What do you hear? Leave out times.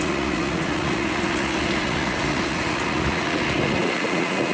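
Outdoor street ambience with a steady mechanical hum at one constant pitch over a bed of noise.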